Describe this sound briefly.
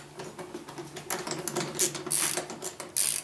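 Hand socket ratchet clicking in quick runs of short strokes as bolts on the quad's frame are worked with a 10 mm socket.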